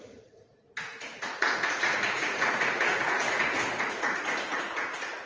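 Audience applauding. The clapping breaks out about half a second in, swells to a full round and dies away near the end.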